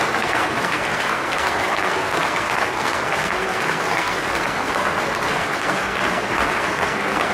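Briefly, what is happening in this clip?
Audience applauding steadily: dense, even clapping with no let-up.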